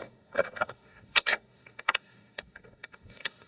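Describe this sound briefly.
Battery hold-down clamp being worked back into place at the base of a car battery.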